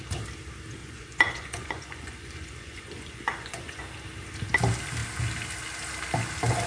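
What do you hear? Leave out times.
Sliced onions frying in hot coconut oil in a pan.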